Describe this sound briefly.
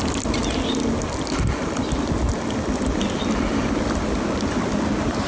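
Just-boiled water poured from a metal canteen into a steel cup over spruce tips in a tea diffuser, a steady pour.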